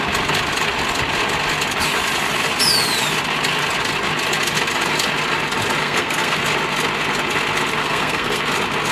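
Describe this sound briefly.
Irregular knocks and clatters of plastic tile moulds being handled on a cement roof-tile machine.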